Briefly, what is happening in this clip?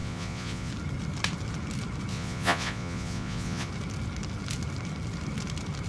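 Campfire crackling steadily, with scattered sharp pops.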